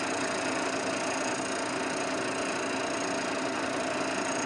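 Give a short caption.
Vertical milling machine running, its cutter taking a facing pass across the aluminum parting surface of a Harley-Davidson panhead crankcase half, to flatten the welded-up face. A steady cutting noise over the hum of the spindle, unchanging throughout.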